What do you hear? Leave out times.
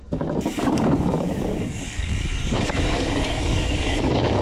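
Norco Sight A3 enduro mountain bike being ridden.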